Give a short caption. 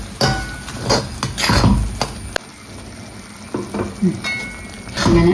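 Breadfruit theeyal being stirred in a pan as the ground theeyal-powder paste is mixed in: a series of uneven stirring strokes.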